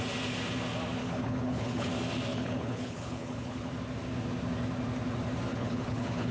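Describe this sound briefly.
Southern lion dance percussion: a dense, steady roll on the big lion drum.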